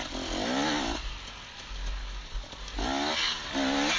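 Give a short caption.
Off-road motorcycle engine revving up and easing off again and again as the bike accelerates, shifts and slows along a sandy track, heard from the rider's helmet camera.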